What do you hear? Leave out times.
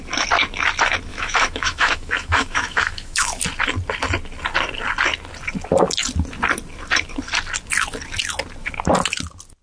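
A person chewing sushi with wet, sticky mouth noises: a steady run of irregular smacks and clicks as the rice and fish are bitten and chewed.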